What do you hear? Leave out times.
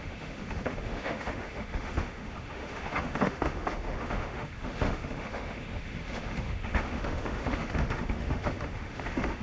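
Mountain bike riding fast down a rough, rooty forest trail: a steady rush of wind and tyre noise on the camera microphone, with frequent rattles and knocks as the bike hits roots and bumps.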